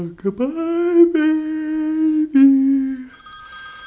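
A voice humming long held notes, the pitch stepping up early on and settling a little lower before it stops about three quarters of the way in. Faint steady high tones carry on behind it.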